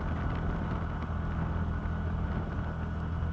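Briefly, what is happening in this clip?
A moving road vehicle's engine and tyre noise: a steady low engine drone under a constant rush of road noise.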